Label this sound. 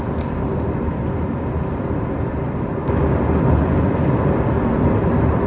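car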